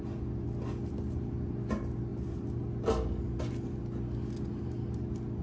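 Light clicks and taps of metal and plastic costume-jewelry earrings being handled, the clearest a small knock about two and a half seconds in, over a steady low hum.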